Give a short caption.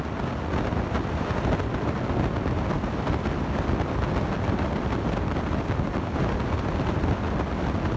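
Refrigerated glass-door beverage cooler's condensing unit running: compressor and condenser fan giving a loud, steady rushing hum, picked up close to the cooler's bottom grille.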